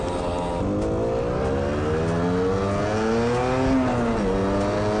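Rieju RS3 NKD 50cc two-stroke motorcycle engine accelerating under way. Its pitch climbs steadily, then falls sharply about four seconds in and starts climbing again, the rev drop of a gear change, with a smaller dip about a second in.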